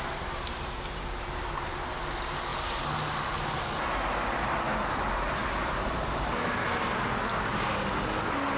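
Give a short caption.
Batter-coated skewers deep-frying in a wide pan of hot oil: a steady sizzling hiss.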